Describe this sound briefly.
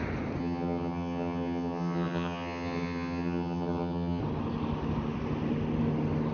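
Road traffic: cars driving past one after another on a city road.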